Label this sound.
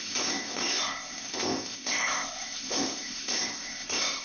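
stirring pan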